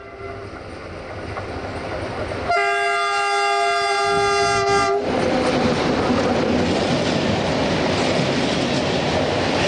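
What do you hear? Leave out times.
Romanian 060-DA (LDE2100) diesel-electric locomotive's horn.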